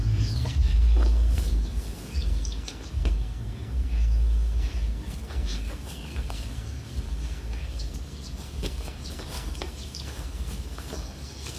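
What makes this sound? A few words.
birds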